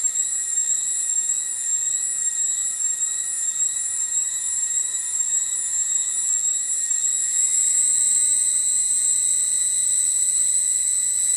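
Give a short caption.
Cicada chorus.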